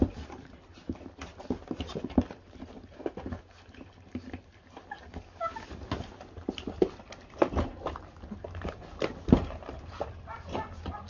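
A litter of month-old puppies tearing and chewing raw meat and bone, with irregular wet chewing clicks and knocks, the loudest about nine and a half seconds in, and a few short high puppy cries.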